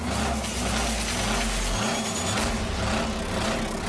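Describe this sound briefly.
Heavy engine revving up and down again and again.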